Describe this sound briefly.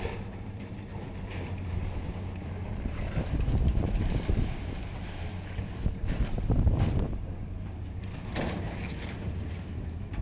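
Heavy demolition machine working on an old building, its engine a steady low drone, with crunching and crashing of breaking walls and falling debris several times.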